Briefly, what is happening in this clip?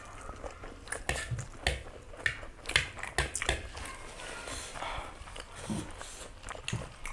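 Two people eating chow mein noodles up close.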